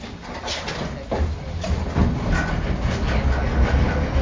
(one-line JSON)
{"title": "budapest, inside a city tram", "description": "inside a city tram, constantly run with some stops and background conversations\ninternational city scapes and social ambiences", "latitude": "47.51", "longitude": "19.05", "altitude": "108", "timezone": "Europe/Berlin"}